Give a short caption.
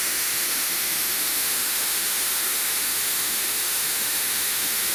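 Waterfall pouring into a pond.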